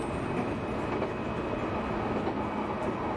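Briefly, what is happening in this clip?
JR East E131-series electric train running along the track, heard from inside the car: a steady rumble of wheels on rail.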